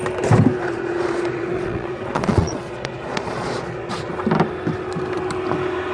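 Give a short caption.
A steady machine hum.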